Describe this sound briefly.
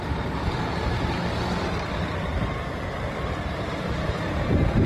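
Wind buffeting the microphone in uneven gusts over a low, steady vehicle engine rumble.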